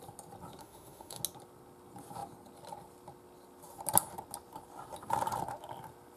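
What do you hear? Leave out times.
Hands handling a die-cast and plastic robot action figure: irregular clicks, taps and short rattles as its arms are moved and its blade parts are fitted.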